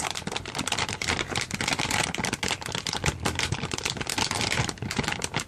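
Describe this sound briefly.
Crinkling and scratching of a printed cocoa powder packet handled by fingers.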